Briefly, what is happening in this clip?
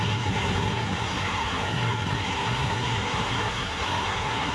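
Steady wind rush over the microphone mixed with the engine and road noise of a Yamaha MT-03 ridden at highway speed, about 140 km/h. The 321 cc parallel-twin engine holds an even note with no gear changes.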